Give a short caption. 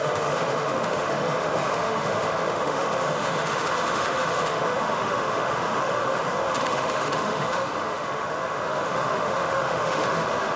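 Drovosek DS-80BD7 garden branch chipper with a 7 hp petrol engine running steadily under load while branches are fed in and chipped.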